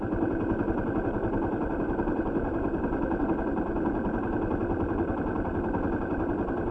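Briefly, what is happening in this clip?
Motorcycle engine running steadily at low speed.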